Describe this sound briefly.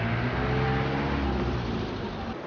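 Traffic noise: vehicle engines running and passing, their pitch rising and falling.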